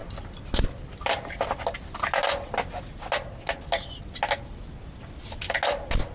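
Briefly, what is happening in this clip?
Sharp knocks and clicks from MDF speaker-box panels being handled and pinned together with a pneumatic brad nailer, coming in scattered clusters.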